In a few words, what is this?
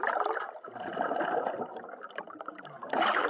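scuba bubbles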